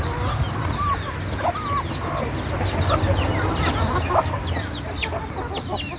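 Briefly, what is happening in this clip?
A flock of chickens clucking continuously while feeding, many short calls overlapping one another.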